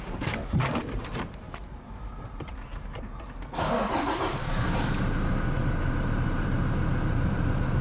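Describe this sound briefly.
A few knocks from the cabin.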